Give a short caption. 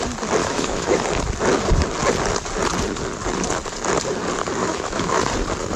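Horses walking a trail: a steady run of crunching, crackling steps and rustle, with no clear beat.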